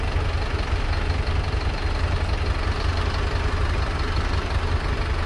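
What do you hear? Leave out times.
Suzuki motorcycle engine idling steadily at a standstill, a low, even rumble.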